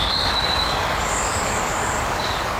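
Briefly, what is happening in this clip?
Forest ambience.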